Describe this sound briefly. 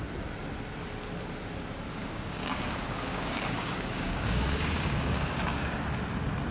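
Car engines running close by with road traffic noise.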